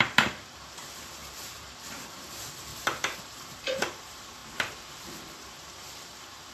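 Onions and minced meat sizzling gently in a frying pan, with a few short, sharp clicks and taps: three close together at the start, then single ones about two and a half, three and a half and four and a half seconds in.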